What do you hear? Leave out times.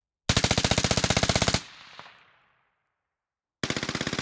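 Fully automatic M16 rifle fitted with an SRT Arms Typhoon .223 suppressor, firing three bursts of rapid shots.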